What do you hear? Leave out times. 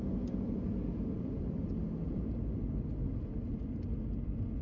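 Car driving along a road: a steady low rumble of engine and tyres.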